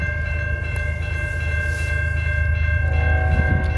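Grade-crossing warning bell ringing steadily over a low rumble as a diesel freight train approaches; about three seconds in, the locomotive's horn starts sounding in the distance.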